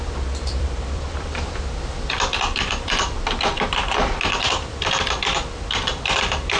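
Typing on a computer keyboard: a quick, uneven run of key clicks that starts about two seconds in, after a couple of faint clicks.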